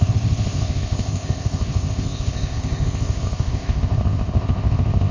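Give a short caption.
A Bajaj Pulsar N250's single-cylinder engine idling steadily, with an even, rapid low putter.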